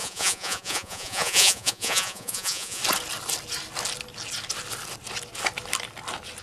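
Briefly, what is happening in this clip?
Sole-less, soaked leather ankle boots scuffing and squelching on wet paving stones as they are trodden about.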